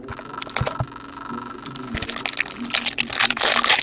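Foil wrapper of a trading card pack crinkling and tearing as the pack is opened, a run of crackles that grows denser and louder from about two seconds in.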